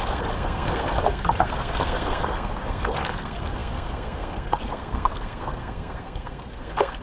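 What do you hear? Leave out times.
Water lapping and gurgling.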